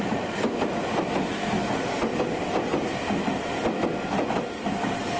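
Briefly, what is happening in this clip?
Meitetsu 2200 series electric train passing through a station, its wheels clacking in a quick rhythm over rail joints.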